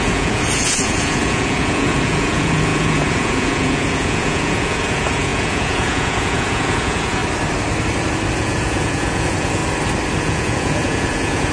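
Steady mechanical background hum and hiss, with a short high hiss about half a second in.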